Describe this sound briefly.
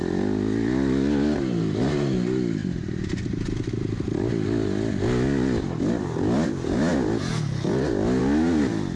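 2007 Honda CRF250R's single-cylinder four-stroke engine under hard riding around a motocross track, revving up and dropping back again and again as the rider works the throttle and gears.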